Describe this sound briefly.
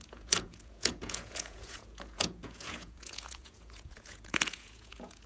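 Hands stretching, folding and pressing thick slime, giving irregular clusters of sharp crackling pops and sticky clicks, with a few quieter spells in between.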